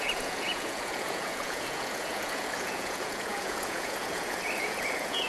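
A fast-flowing, clear creek running over rocks and small stone drops: a steady rushing babble of water.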